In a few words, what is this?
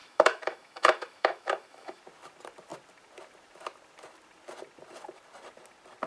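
screwdriver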